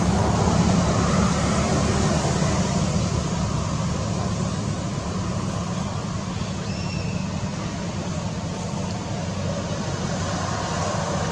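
Steady low rumbling background noise, with a brief faint high chirp about six and a half seconds in.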